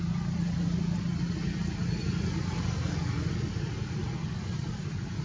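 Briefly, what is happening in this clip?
A steady low motor drone.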